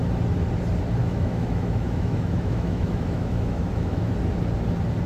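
Wire drum of a Moly Cut fast wire EDM running steadily, its motor turning the spool as the drum traverses toward its right-hand limit. A steady hum with a low drone underneath, unchanging throughout.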